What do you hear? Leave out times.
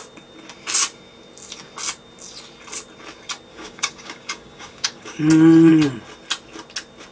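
Close-miked chewing of buckwheat cold noodles and grilled bulgogi.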